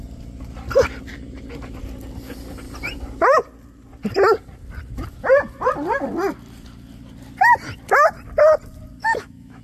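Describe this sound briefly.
Poodle barking in bouts, single barks and quick runs of three or four, some calls bending down in pitch into whines.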